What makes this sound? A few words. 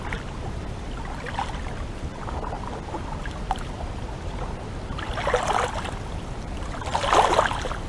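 sea waves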